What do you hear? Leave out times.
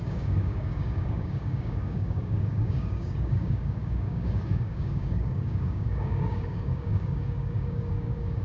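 Steady low rumble of an NJ Transit Comet II/IV passenger coach running at speed, heard from inside the car: wheels on rail and car-body noise.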